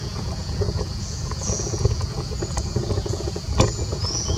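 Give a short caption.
Forest ambience.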